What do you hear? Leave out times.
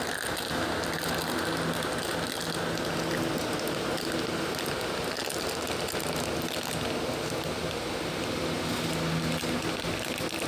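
A Shih Tzu chewing and biting on a plastic snack packet.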